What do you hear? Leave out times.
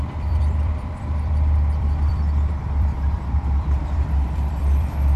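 Diesel engine of a heavy earthmoving machine running steadily, a continuous low rumble that wavers in level, with a faint steady whine above it.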